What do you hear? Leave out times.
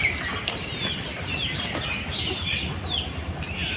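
Outdoor rural ambience: many small birds chirping and twittering over a steady high-pitched insect drone.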